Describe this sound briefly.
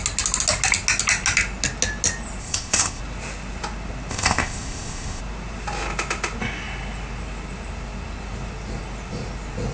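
Clicking, tapping and brief scraping as a paintbrush and painting gear are handled and put down.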